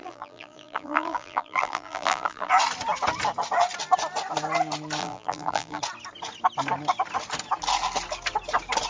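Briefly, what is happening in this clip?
Free-range chickens clucking in a farmyard, with a steady high hiss under the first two-thirds.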